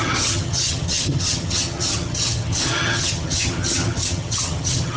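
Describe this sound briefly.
Above The Tie M1 safety razor scraping through lather and stubble on the cheek.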